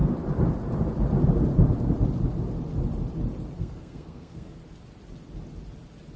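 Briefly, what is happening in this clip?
Thunder rumbling over a hiss of rain.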